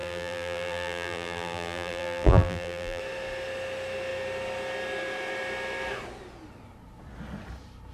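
Cordless stick vacuum cleaner running with a steady whine, a single loud knock a little under two and a half seconds in. The motor is switched off and winds down about five and a half seconds in.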